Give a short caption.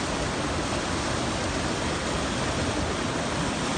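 Steady rush of whitewater: a mountain creek cascading over granite boulders.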